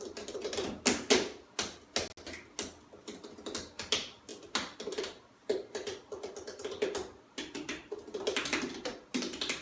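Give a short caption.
Five pumpkins of different sizes played by hand as drums: a bass drum line cadence split among the players, a fast, dense, unbroken rhythm of taps.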